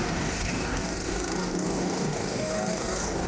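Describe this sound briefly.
Go-kart's small engine running loud and continuously under a dense rushing noise.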